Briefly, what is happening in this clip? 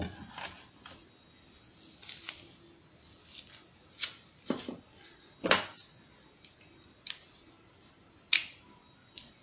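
Hand tools and small metal and rubber parts clicking and knocking on a wooden workbench, irregularly.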